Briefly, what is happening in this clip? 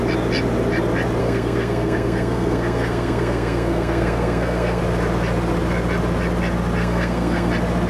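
A narrowboat's diesel engine running steadily under way, a constant low hum.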